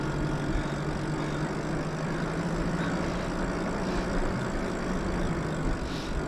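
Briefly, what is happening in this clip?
Lyric Graffiti e-bike's electric motor whining under way, its pitch slowly rising and falling with speed, over a steady hum and rush of tyre and wind noise.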